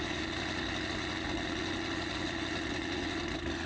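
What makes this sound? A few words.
car engine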